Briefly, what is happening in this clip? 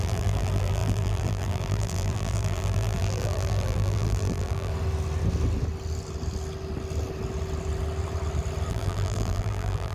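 Fendt tractor's diesel engine running at low revs, a steady low drone, as it tows the pulling sled back down the track.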